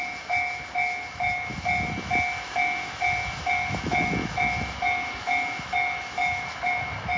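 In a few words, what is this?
level crossing bell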